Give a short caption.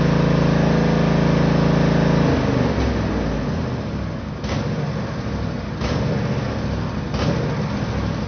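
Tractor engine running at a steady speed.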